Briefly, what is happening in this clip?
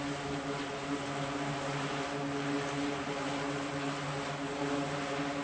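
E-2 Hawkeye's twin T56 turboprop engines running on the flight deck: a steady propeller drone with a low hum under a hiss.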